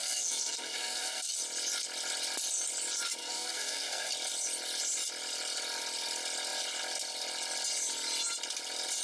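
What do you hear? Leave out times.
Steady hiss with scattered clicks and knocks as steel bar clamps are handled and set on a wooden cabinet door.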